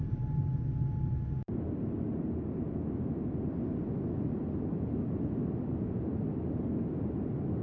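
Steady roar of a Boeing 787-9 airliner heard from inside the passenger cabin. There is an abrupt cut about one and a half seconds in. Before the cut a thin steady tone rides over the rumble; after it there is an even rushing noise.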